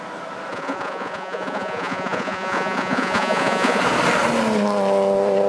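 A red BMW 3 Series rally car approaching at speed and passing close by, its engine note growing steadily louder and dropping in pitch as it goes past about four and a half seconds in, then running on steady at high revs as it pulls away.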